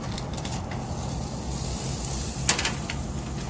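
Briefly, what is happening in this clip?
Metal tongs clinking and tapping against the grill grates, the chicken's wire stand and a wire cooling rack as a beer can chicken is lifted off a gas grill.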